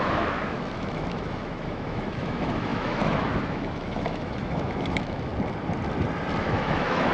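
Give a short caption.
Steady wind rush on the microphone of a moving bicycle.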